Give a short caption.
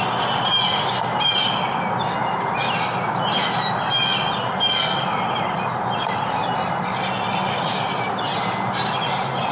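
Birds chirping and calling over a steady outdoor background noise.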